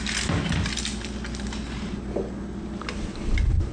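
Knocks and clinks as a foil-lined baking dish of fish is lifted off the stovetop and set on the rack of an open electric oven, with a sharp knock about half a second in and a louder low thump near the end.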